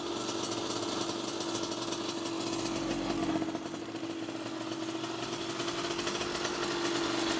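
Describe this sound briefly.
Derbi Senda's small two-stroke engine with a Yasuni expansion-chamber exhaust, running on the stand.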